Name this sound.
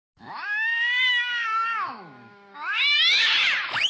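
cat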